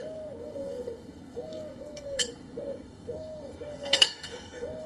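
A dove cooing over and over in a steady, repeating phrase, with a few sharp clinks of a metal spoon against a soup plate, the loudest about four seconds in.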